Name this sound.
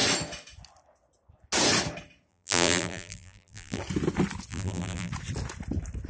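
rifle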